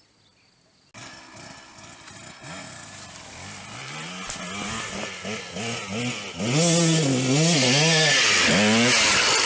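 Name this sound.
dirt bike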